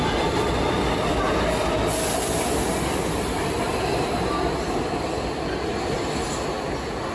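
New York City subway F train pulling out of an underground station, its stainless-steel cars rumbling past at close range. The rumble and wheel noise slowly fade as the train gathers speed and moves away.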